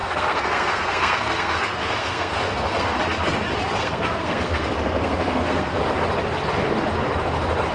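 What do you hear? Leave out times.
A steady rumble and rattle of a vehicle in motion.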